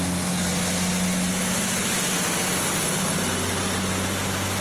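Cab-over semi-truck pulling a shipping container drives past on a wet road: a steady engine drone under the hiss of tyres on wet pavement.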